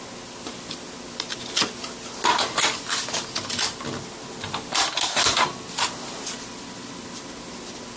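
Sheets of scrapbook paper and cardstock being handled and shifted on a cutting mat: a scatter of light paper rustles and taps, in two busier clusters, one about two and a half seconds in and another about halfway through.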